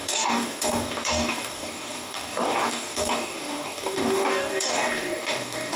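Steel spatula scraping and knocking against a black kadhai while stirring sliced onions frying in oil, a dozen or so irregular strokes over a light sizzle.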